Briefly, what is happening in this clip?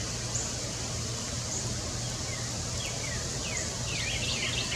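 Northern parula singing.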